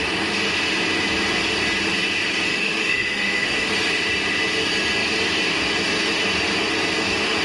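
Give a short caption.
Homemade band saw driven by a 4 kW electric spindle, running with a loud, steady whine as its rusty blade saws through a polystyrene block.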